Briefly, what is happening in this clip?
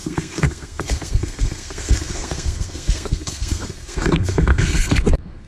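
Camera handling noise: dense, irregular rubbing, knocking and low thumping as the covered camera is carried.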